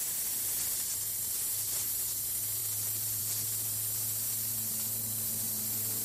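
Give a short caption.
High-pressure water jet from a Dekton DK-HPW3500W industrial pressure washer blasting hardened cement crust off a brick block.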